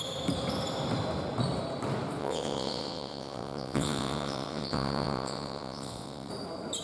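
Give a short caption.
Basketball game on a hardwood gym floor: many short, high sneaker squeaks and the ball bouncing, with players' voices, all echoing in a large hall.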